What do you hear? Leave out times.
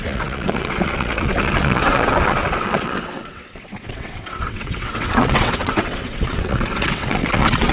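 Specialized Enduro mountain bike descending a dirt trail: tyre noise and wind on the microphone, with the chain and frame rattling in sharp clicks over bumps.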